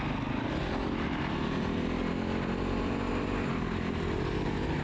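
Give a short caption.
Honda CRF250R dirt bike's single-cylinder four-stroke engine under way, revving up and falling back again and again as the rider works the throttle.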